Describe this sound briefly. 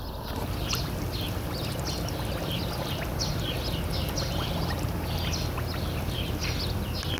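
Outdoor ambience at a reedy pond: many short, high, falling chirps repeat over a steady low hum, with a couple of faint clicks.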